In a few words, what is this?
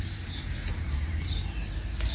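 bird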